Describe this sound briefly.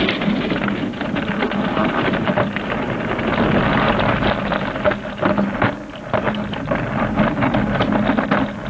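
Burley bicycle trailer rolling along the road behind a bike, with rattles and knocks from the trailer and a rushing road-and-wind noise.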